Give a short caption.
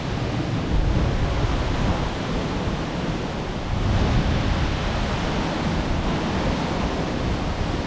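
A tall waterfall, about 60 metres high, crashing into its plunge pool: a steady, even rush of falling water, with uneven low gusts of wind and spray buffeting the microphone.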